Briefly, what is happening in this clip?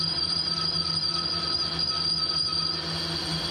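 Harrison lathe running with a cutting tool turning and facing a cast steam-locomotive cylinder cover: a steady machining whine with several held high squealing tones over a low hum.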